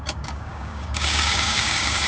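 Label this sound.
power tool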